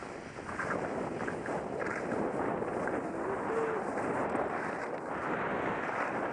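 Steady rushing noise of sliding down a groomed ski slope with a helmet-mounted camera: wind over the camera and the slide over packed snow. It grows louder about a second in.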